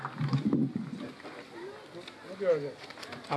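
Indistinct voices of several people talking near the microphone, with no clear words, between speeches.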